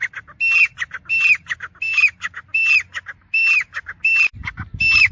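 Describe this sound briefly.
Grey francolin calling.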